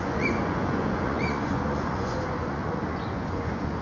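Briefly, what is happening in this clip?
Otters chewing on a squirrel carcass.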